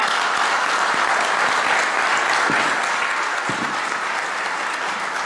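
Audience applauding in a hall: many hands clapping steadily at the close of a speech.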